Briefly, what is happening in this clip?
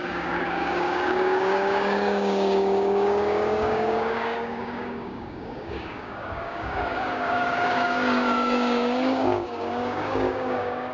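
Audi TT RS's turbocharged 2.5-litre five-cylinder engine accelerating hard on track, its note climbing through each gear and dropping at the shifts as the car goes past.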